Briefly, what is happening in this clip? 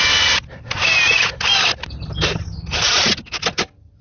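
Cordless impact driver running in a series of short bursts.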